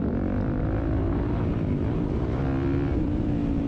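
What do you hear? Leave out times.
Several motocross dirt bikes running on the track at once, their engines revving up and down continuously.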